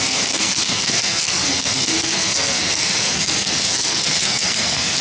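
Tamarind chutney with cooking oil in it boiling hard in a pan: a steady hiss full of fine crackling pops from bursting bubbles.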